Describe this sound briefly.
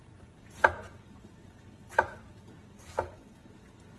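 Chef's knife slicing strawberries on a wooden cutting board.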